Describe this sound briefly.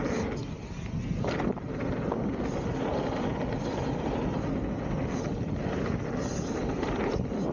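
Santa Cruz Megatower full-suspension mountain bike descending a dirt trail at speed: a steady rush of tyre roar and wind on the microphone, with a few sharp knocks from the bike over bumps.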